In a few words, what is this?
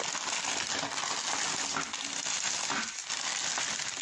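plastic bag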